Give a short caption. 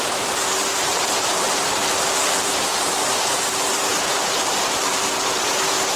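Electric motor and propeller of an FX-79 flying-wing model plane running at a steady throttle, heard as a constant hum over loud, even rushing airflow noise on the onboard camera.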